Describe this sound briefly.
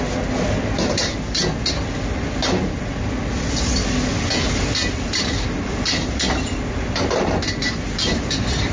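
Metal wok spatula clanking and scraping against a steel wok in irregular strikes as a stir-fry is tossed, over the steady rush of a gas wok burner.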